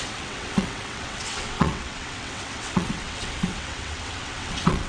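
Tire and alloy wheel being hung back on a 2006 Chevrolet Trailblazer's rear hub, knocking against the hub and wheel studs as it is worked into place: six dull clunks about a second apart.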